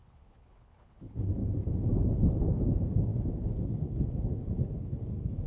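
Rain falling steadily on wet pavement, with a low rumble of thunder that comes in suddenly about a second in and rolls on, louder than the rain.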